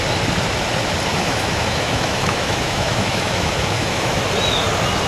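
Steady, even outdoor hiss with no single event standing out, and two or three faint, short, high chirps near the end.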